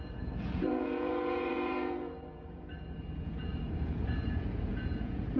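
Freight train passing with a low, steady rumble while its locomotive horn sounds a chord: a strong blast about half a second in lasting about a second and a half, fainter tones after it, and a strong blast again right at the end.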